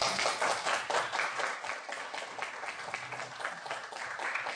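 Small audience applauding: many hands clapping together, starting suddenly and loudest at first, then settling a little.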